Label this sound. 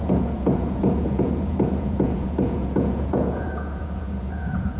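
knocking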